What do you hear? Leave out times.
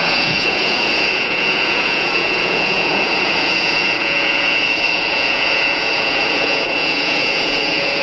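A B-1B Lancer's four General Electric F101 turbofans running at low taxi power as the bomber rolls along the taxiway: a steady high-pitched turbine whine over a constant rush of jet noise.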